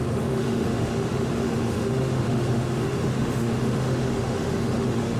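A machine running with a steady low hum, which holds unchanged throughout.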